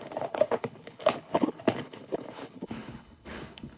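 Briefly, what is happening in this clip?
Hand blender driving a mini-chopper bowl, puréeing a wet herb-and-garlic marinade.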